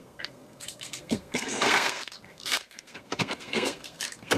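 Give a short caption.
A knife blade scraping and slicing along the packing tape on a cardboard shipping box, with sharp taps and crackles from the cardboard and tape.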